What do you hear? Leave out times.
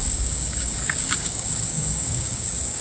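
Steady, high-pitched insect trilling from the summer grass, over a low rumble, with a few faint clicks scattered through.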